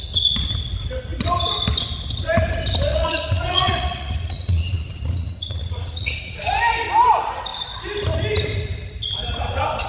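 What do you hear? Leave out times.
A basketball bouncing on a hardwood gym floor during game play, with players' and onlookers' voices calling out indistinctly, echoing in the large gym.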